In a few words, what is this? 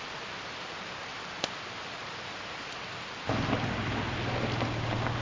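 campfire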